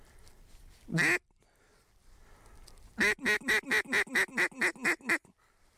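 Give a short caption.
A duck call blown by a hunter to turn incoming ducks.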